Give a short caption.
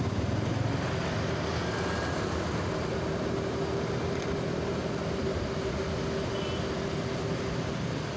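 Steady engine and road noise of moving traffic close beside a tour coach.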